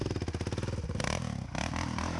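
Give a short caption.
Yamaha sport quad with a swapped-in Kawasaki ER-6 parallel-twin engine running steadily.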